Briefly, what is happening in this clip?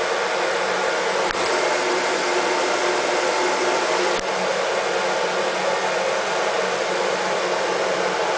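Steady rushing hum of a running fan, with a few faint clicks.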